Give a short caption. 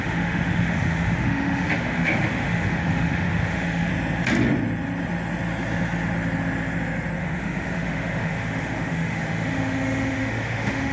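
Hyundai 140 tracked excavator's diesel engine running steadily while it digs.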